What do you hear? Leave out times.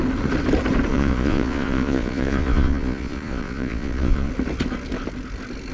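2021 Giant Trance X 29 mountain bike rolling down a dirt bike-park descent: tyres running over dirt and rocks, with the rumble and rattle of the bike over rough ground.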